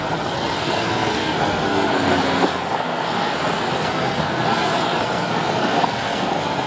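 The four nine-cylinder Wright Cyclone radial engines of a Boeing B-17 Flying Fortress running on the ground with their propellers turning, a steady engine drone.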